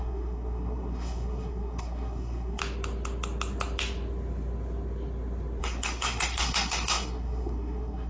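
Two quick runs of light taps, about six a few seconds in and a louder run of about eight a little later. They come from a wire hanger held in needle-nose pliers being tapped against a jar of powder paint to knock excess powder off a freshly dipped bullet weight. A steady low hum runs underneath.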